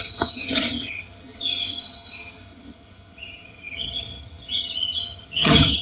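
A traditional bow is shot near the end: one sharp snap as the bowstring is released. Faint birdsong chirps before it.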